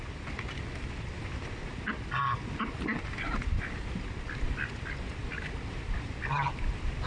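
Domestic brown Chinese geese giving a series of short honking calls, a cluster about two to three seconds in and more near the end.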